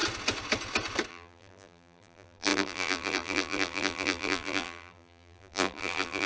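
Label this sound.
scooter starter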